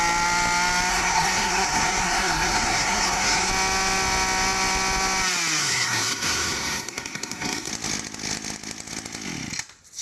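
Kioritz 25 cc two-stroke brush cutter engine held at high revs for about six seconds, then the throttle is let off and the revs fall away to idle. Near the end the engine sound drops off sharply, leaving a few clicks.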